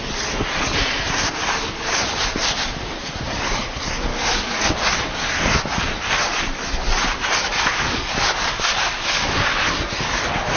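A chalk blackboard being wiped clean with a cloth duster: a rapid, steady run of back-and-forth rubbing strokes across the board.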